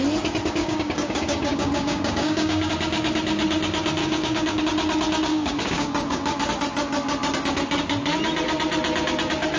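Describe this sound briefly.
Turbocharged Toyota JZ straight-six engine held at high revs on launch control. The note holds at one high pitch, dips to a lower pitch and comes back up again and again, with a rapid crackle through much of it.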